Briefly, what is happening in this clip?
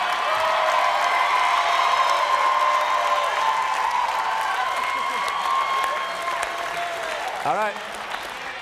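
Studio audience applauding and laughing.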